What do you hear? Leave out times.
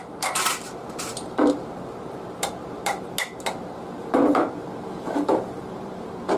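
Sharp clicks and knocks from handling a Lee aluminium shotgun-slug mould at a lead-casting pot, as metal and wood strike metal.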